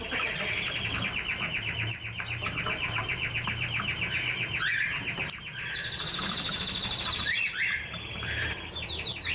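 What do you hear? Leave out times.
Small caged birds calling.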